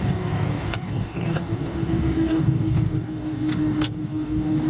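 Cockpit noise of a Learjet 60 rolling out after landing: the twin turbofan engines at low power give a steady hum over the low rumble of the wheels on the runway. A few light clicks come through, the sharpest about four seconds in.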